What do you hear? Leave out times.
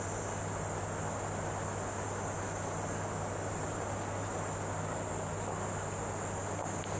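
Continuous, high-pitched insect trilling, even throughout, over a faint low steady hum.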